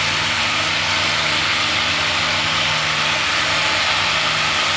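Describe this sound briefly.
Antique farm tractor's engine running steadily under load as it pulls a weight-transfer sled in a 3,500 lb, 6 mph tractor pull.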